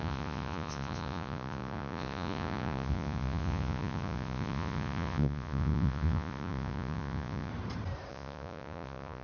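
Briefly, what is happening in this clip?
Outdoor road traffic.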